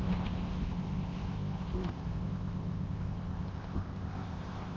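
Strong wind buffeting the microphone over small waves washing against a rocky shoreline, with a steady low hum underneath.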